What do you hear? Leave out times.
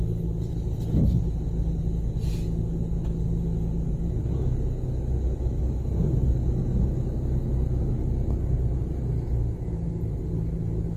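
Diesel engine of a Mack front-loader garbage truck running steadily while its hydraulic lift arms work.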